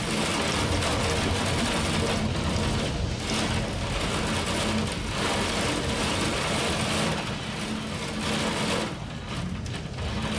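Hail pelting down against the window and building, a dense rattle of countless small hits that swells and eases in gusts, loudest about a second in and tapering off near the end.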